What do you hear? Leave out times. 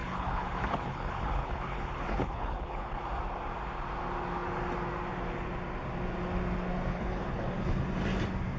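Steady road and wind noise inside a car's cabin at highway speed, with the engine humming underneath.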